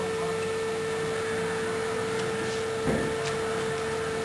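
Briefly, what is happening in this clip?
A steady electrical hum on one constant tone, with a few brief clicks scattered through it.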